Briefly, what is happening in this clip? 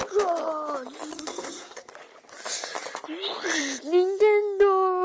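A high-pitched human voice making wordless sounds: gliding calls and cries broken up by breathy hisses and puffs.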